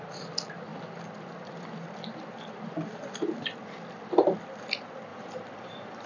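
Soft wet squishing and small mouth clicks of rice mixed with dal being squeezed by hand and chewed, with a slightly louder smack about four seconds in.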